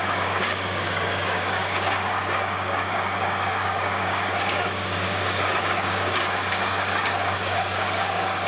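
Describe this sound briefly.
Borewell drilling rig running steadily under power, a continuous loud machine noise with a deep, even hum that never lets up.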